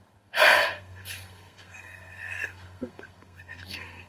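A woman's sharp breathy gasp about half a second in, the loudest sound, followed by softer whispery breath and mouth sounds and a few faint taps.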